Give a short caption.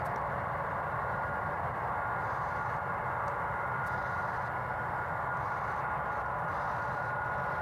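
Boeing 747-400's four turbofan engines running at taxi power.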